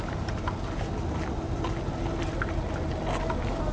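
Outdoor crowd bustle of a procession on foot: a steady low rumble with scattered short clicks and knocks.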